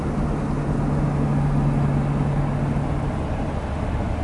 Walhain, Belgique - Combine harvester
A combine harvester in the fields, harvesting the wheat. This is the day, there's machines in the fields everywhere.
Walhain, Belgium, 15 August